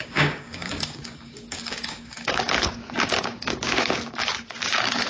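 Foil-lined Chapagetti instant-noodle bag crinkling as chopsticks stir the softened noodles inside it, thickening from about two seconds in; before that, only a few light ticks and rustles.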